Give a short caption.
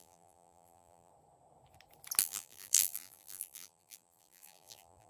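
Yellow slime squeezed from a plastic bottle and worked between the fingers.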